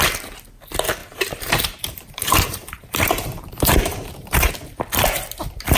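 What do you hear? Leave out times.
Sticky slime being squeezed and kneaded by hand, giving irregular wet crackles and pops.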